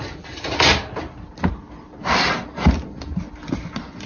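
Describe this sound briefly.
Knocks and taps as a cat grapples a fluffy wand toy on a plastic box inside a wire cage.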